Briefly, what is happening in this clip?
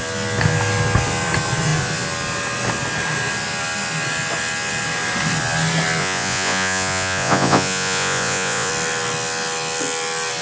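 Electric dog-grooming clipper running with a steady motor hum as it clips a small dog's coat.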